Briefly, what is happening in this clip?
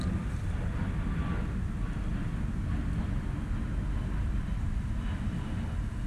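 A distant engine drone over a steady low rumble, its faint whine slowly falling in pitch.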